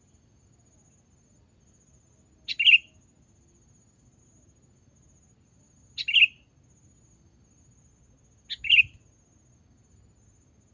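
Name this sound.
bulbul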